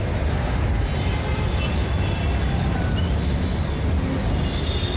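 Outdoor ambience: a steady low rumble with a few faint bird chirps above it.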